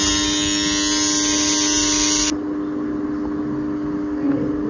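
A small electric motor buzzing with a loud hiss, cut off abruptly about halfway through, leaving a quieter steady hum.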